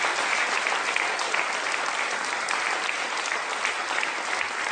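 Audience applauding: many people clapping at once, loudest in the first second and easing a little after.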